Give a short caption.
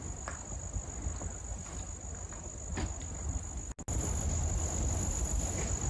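Insects trilling in the woods, one steady high-pitched tone, under an uneven low rumble on the microphone.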